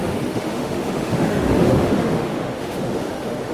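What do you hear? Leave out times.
Ocean surf.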